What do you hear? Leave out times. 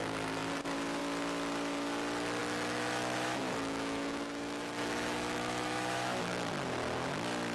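Ducati 1000DS air-cooled L-twin engine at race speed, heard from onboard: the revs climb in long pulls through the gears and drop sharply several times under braking and downshifts, with wind rushing over the camera.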